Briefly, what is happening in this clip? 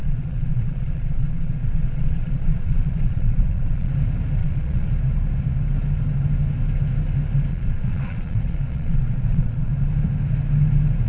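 A car cruising steadily on a paved highway: a constant low rumble of engine and road noise, with no change in pace.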